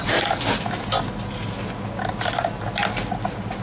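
Hands working the gas control valve of a water heater while lighting it, with a few faint, scattered clicks and taps from the plastic valve housing and its buttons.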